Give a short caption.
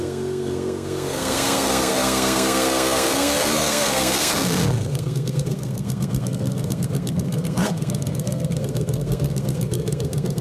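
Nitrous Hayabusa-based drag motorcycle's inline-four engine blipped up and down.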